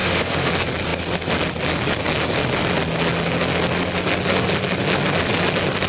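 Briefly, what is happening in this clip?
Motorcycle engine running at road speed under heavy wind noise on the microphone, its note rising and falling with throttle and gear changes.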